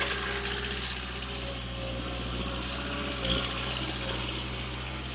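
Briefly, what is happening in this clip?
Forklift engine running steadily.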